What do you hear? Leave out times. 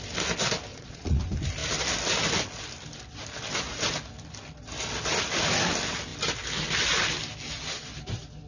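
Plastic packaging wrap crinkling and rustling as a clear plastic organizer tray is unwrapped and handled, in irregular bursts.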